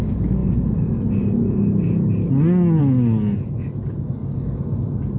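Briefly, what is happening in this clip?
Steady low hum of a car's engine idling, heard inside the cabin, with some light rustling.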